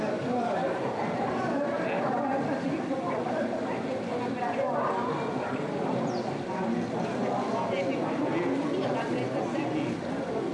Soundscapes > Urban
Ten minutes at: the Square in the morning
Field recording taken in the square of a small mountain village in the Maritime Alps in Italy, at 10 a.m., when the few people present are shopping in the shop and having breakfast at the bar. In the background, the sound of coffee cups and glasses, people talking, the trickling of a fountain, birds (Italian sparrows, swallows) and the slow flow of quiet life.
mountain, water, breakfast, field-recording, people, fountain, coffee, square